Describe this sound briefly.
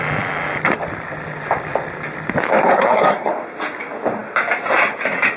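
Plastic spring clamps being unclipped from a frame's edge and set down on a wooden table.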